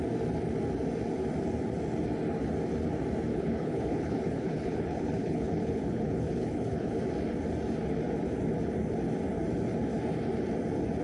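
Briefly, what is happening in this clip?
Gas burner of a metal-melting furnace running steadily, firing a crucible of aluminum scrap.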